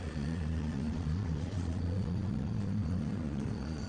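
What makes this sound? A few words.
engine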